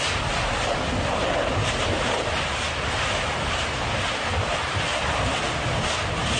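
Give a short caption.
Kīlauea lava fissure erupting: a steady rushing roar, like surf, from lava fountaining and spattering, with many sharp crackles and pops through it and a low rumble underneath.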